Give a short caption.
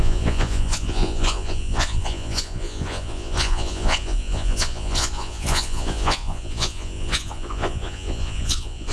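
Close-miked chewing and wet mouth sounds of someone eating pork rib curry and rice by hand, with many quick, irregular smacks and clicks.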